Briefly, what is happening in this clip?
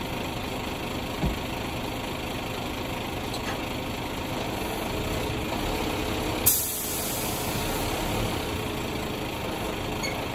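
Car transporter lorry's engine idling steadily.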